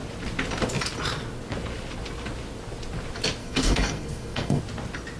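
Scattered soft taps and clicks in a quiet room, the loudest a short cluster about three and a half to four seconds in and another near five seconds: footsteps and small handling noises.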